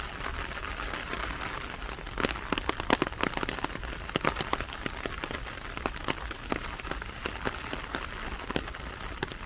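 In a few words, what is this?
rain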